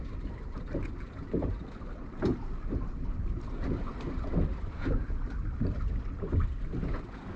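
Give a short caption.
Water slapping irregularly against the hull of a small boat, over wind rumble on the microphone.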